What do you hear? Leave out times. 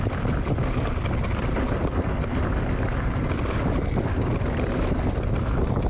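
Mountain bike rolling along a dirt and gravel trail, with wind rushing over the microphone and tyre noise from the loose ground. A steady low hum runs underneath.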